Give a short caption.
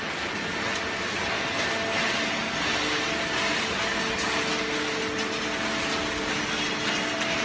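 Horizontal hydraulic waste-paper baler running.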